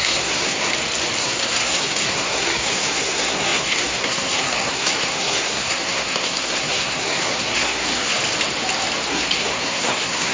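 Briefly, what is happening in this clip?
Heavy rain pouring steadily, the drops splashing onto standing water on the ground.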